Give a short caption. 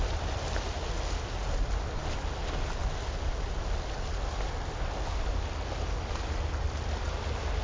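Steady sea surf washing on the shore, with wind rumbling on the microphone.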